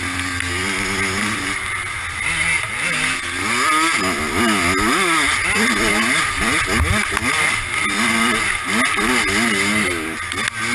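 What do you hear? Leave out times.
Dirt bike engine with a freshly rebuilt top end, revved hard and repeatedly rising and falling in pitch as the rider works the throttle and gears, with wind noise on the microphone.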